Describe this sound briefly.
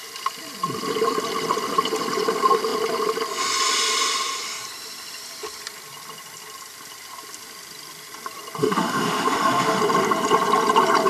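Scuba diver breathing through a regulator underwater.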